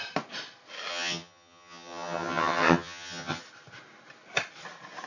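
Tight-fitting cardboard lid of a gimbal box being slid up and off, paper-on-paper scraping that builds over a second and ends in a knock as the lid comes free, followed by a few light taps of cardboard.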